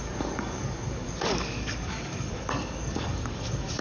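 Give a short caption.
Tennis balls struck back and forth in a groundstroke rally.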